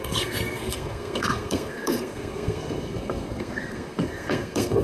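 Steel spatula knocking and scraping on a stainless steel plate as it presses and flattens a soft sweet mixture: scattered sharp clinks, with a quicker run of them near the end.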